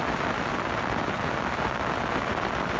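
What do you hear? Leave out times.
Steady rain falling on the river and its bank: an even hiss with scattered taps of single drops.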